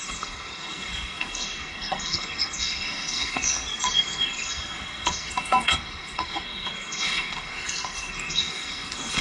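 Birds chirping over low outdoor background noise, with a few sharp clicks a little over halfway through.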